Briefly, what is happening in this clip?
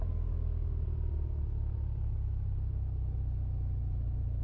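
A 2011 BMW R1200GS Adventure's boxer-twin engine running steadily on a gravel track, heard from the bike under a heavy low rumble of wind and road noise. The engine note dips slightly.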